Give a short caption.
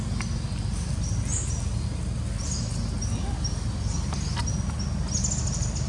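Outdoor ambience: a steady low rumble under short, high chirps that come in quick runs, with a few faint clicks.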